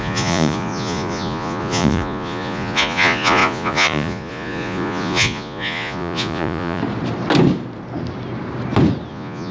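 A series of sharp metal clanks and knocks, about half a dozen spread over several seconds, as the steel shank of a trailer hitch head is fitted into a pickup's hitch receiver and worked into place.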